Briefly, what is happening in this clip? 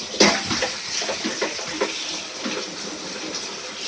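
Rubber spatula spreading a wet spinach filling over phyllo dough: soft scraping and crackling of the pastry.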